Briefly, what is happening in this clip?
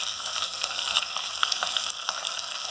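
Chopped onion chunks sizzling steadily in hot oil with cumin seeds and whole spices in an aluminium pressure cooker.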